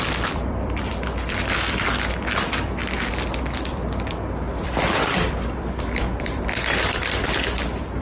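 Plastic zip-lock freezer bag of sour cherries rustling and crinkling as it is pressed flat and handled on a table, in irregular crackles with a louder crinkle about four and a half seconds in.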